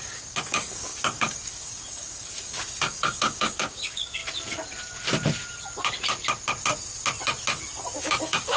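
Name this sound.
chicken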